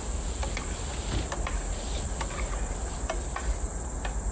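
Steady high-pitched chirring of grass insects such as crickets, with a dozen or so light, irregular clinks of a metal spoon against a steel soup pot as it is stirred.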